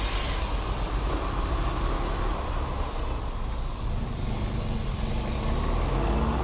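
Small motorcycle engine running steadily at low speed while riding between cars in city traffic, with the rumble of surrounding traffic. A brief hiss comes near the start.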